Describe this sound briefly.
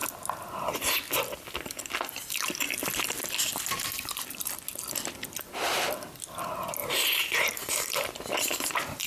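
Close-miked chewing of cheesy shepherd's pie (ground beef, vegetables, mashed potato and melted cheese), a dense, irregular run of wet mouth clicks, smacks and soft bites.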